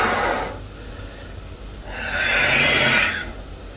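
A man's heavy, forceful exhales from lifting a kettlebell: a short sharp one at the start and a longer one about two seconds in.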